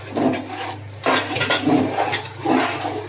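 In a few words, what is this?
pot stirring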